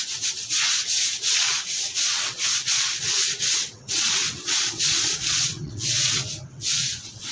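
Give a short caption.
A stiff brush scrubbing a concrete floor in quick, repeated strokes, with a few short pauses.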